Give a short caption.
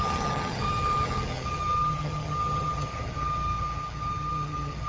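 Crown C5 LP-gas forklift running as it drives.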